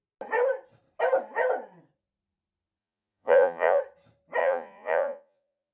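A beagle barking: three barks, then after a short pause four more.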